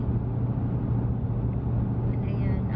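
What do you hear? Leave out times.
Steady road and engine noise inside a moving car's cabin, a low even drone that runs under a woman talking.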